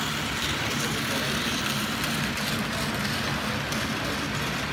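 Bachmann OO-scale Maunsell N Class 2-6-0 model steam locomotive and its coaches running along the track: a steady hum of the motor and wheels on the rails, with no sharp clicks or changes.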